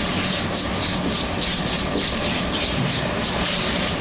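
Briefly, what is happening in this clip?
Hands massaging a bare lower leg.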